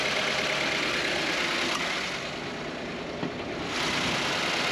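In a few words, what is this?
car engine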